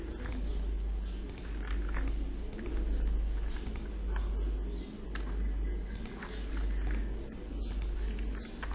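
Computer keyboard keys and mouse clicks, scattered irregular taps, over a steady low hum.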